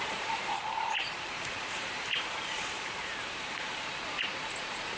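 Birds calling in the bush: a few short, sharp chirps spaced a second or two apart over a faint steady hiss.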